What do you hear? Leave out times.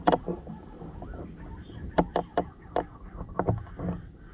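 Rifle scope turret being dialled.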